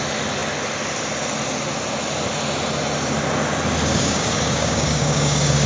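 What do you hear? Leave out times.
Heavy trucks with trailers driving past one after another on a wet road.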